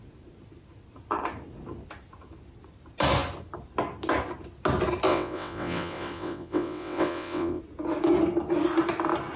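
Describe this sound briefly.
Hands handling a plastic model-ship deck part, pressing it down onto the hull.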